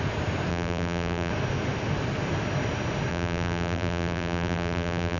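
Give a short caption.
Steady cockpit noise of an Airbus A320 taxiing with its engines at idle: an even rushing hum that holds at one level, without change.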